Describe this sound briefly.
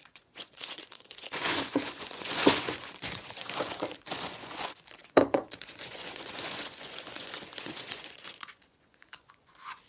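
Clear plastic wrapping crinkling and rustling as it is handled and pulled off a small artificial Christmas tree, full of sharp crackles.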